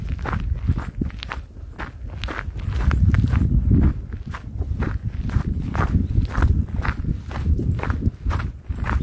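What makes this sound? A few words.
footsteps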